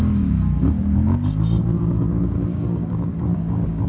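Several motorcycles ride slowly past at close range with their engines running. One engine's pitch falls over the first second, then the engines run steadily at low revs.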